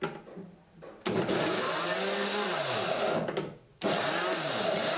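Countertop blender chopping cucumber chunks. After a couple of clicks from its controls, the motor starts about a second in, its pitch sagging and recovering as the blades bite into the pieces. It cuts out briefly near four seconds, then starts again.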